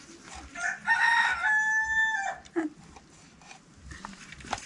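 A rooster crowing once: a single pitched call held for about two seconds, starting about half a second in. A sharp click comes near the end.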